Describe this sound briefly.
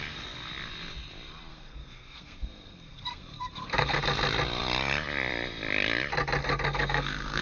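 Dirt-bike engines of race motorcycles revving up and down as they ride the track, the pitch rising and falling with each throttle change.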